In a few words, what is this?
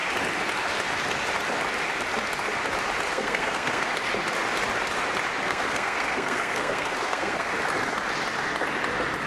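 audience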